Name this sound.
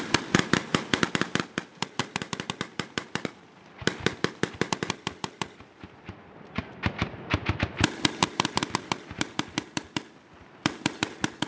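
gunfire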